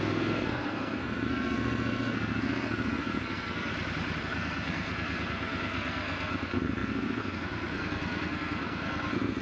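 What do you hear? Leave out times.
Triumph Scrambler 1200 XC's parallel-twin engine under way: it rises in revs several times with short dips between.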